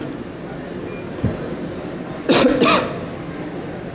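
A man coughing twice in quick succession into a lectern microphone, about two and a half seconds in.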